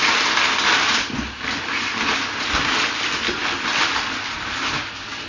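Crumpled packing paper rustling as hands dig through a cardboard box to pull out what is packed inside.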